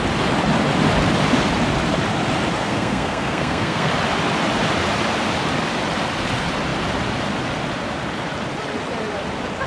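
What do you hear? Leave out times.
Ocean surf breaking and washing on the shore.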